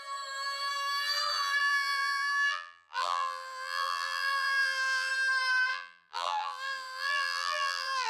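A French bulldog howling: three long, high-pitched calls of about three seconds each, the last one wavering up and down.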